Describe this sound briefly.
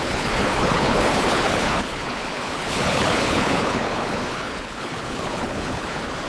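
Small waves breaking and washing up a sandy beach.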